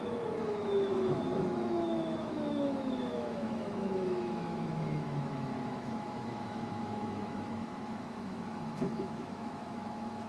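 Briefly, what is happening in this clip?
Tram heard from inside the car: its electric traction motors whine, the pitch falling as it slows.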